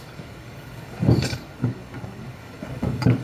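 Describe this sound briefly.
Metal clicks and knocks of rack-and-pinion steering gear parts being handled and fitted together as the pinion is turned into the housing with the rack. Scattered single knocks.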